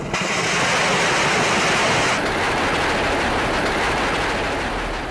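AH-64 Apache attack helicopter in flight: steady, loud rotor and turbine noise. A thin high whine joins about two seconds in.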